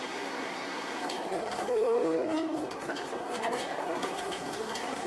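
Diesel locomotive heard from its cab: a short two-note blast of the air horn about two seconds in, over a rapid series of clangs from the locomotive bell.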